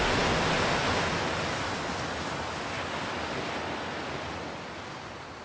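A rushing wash of noise, like surf or a waterfall, fading steadily over several seconds: a sound-design effect in the projection show's soundtrack.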